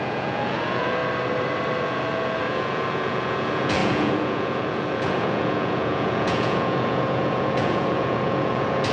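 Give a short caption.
Heavy forge machinery.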